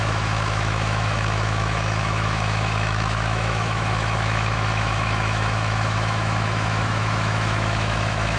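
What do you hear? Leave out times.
Sonalika DI 745 tractor's diesel engine running steadily under heavy load as it pulls a fully loaded soil trolley, its front wheels lifting with the strain.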